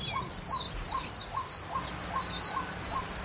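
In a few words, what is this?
bird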